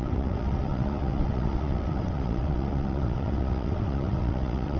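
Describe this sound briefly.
Steady low background rumble.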